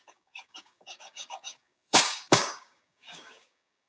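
Pencil drawing faint short strokes on a canvas, then two loud, short breath sounds close to the microphone about two seconds in, half a second apart.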